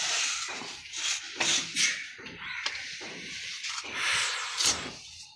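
A plastering tool working sand-and-cement mortar on a wall, with several rasping scrapes and short sharp taps.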